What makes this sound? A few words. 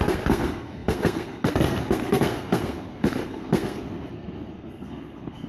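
fireworks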